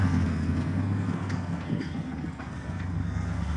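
Pickup truck engine running with a steady low hum that slowly fades, its deepest note dropping out shortly before the end.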